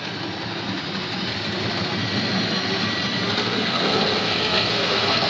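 Hornby model Terrier locomotive and its wagons running on OO-gauge track, a steady mechanical running noise of motor and wheels on rail that grows gradually louder as the train comes closer.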